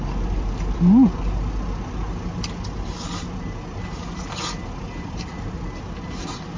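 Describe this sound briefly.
Road traffic from a busy multi-lane road, heard through the open windows of a parked truck cab: a steady low rumble of passing vehicles.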